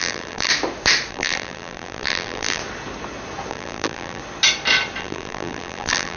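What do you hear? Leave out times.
Sharp plastic taps and knocks as a toddler bangs a plastic toy stick about.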